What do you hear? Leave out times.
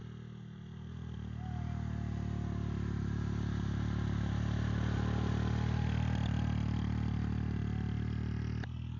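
Small engine of a child's quad bike (ATV) running at a steady speed, its hum holding one constant pitch.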